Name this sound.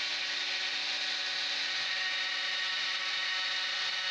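CNC router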